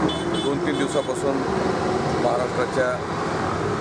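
A steady rush of background noise, with indistinct voices of several people talking in the background.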